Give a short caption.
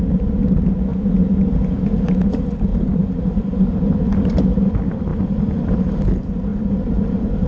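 Wind buffeting a bike-mounted action camera's microphone, with road and tyre rumble from a road bike riding at about 20 to 30 mph in a group. It is a steady low rumble.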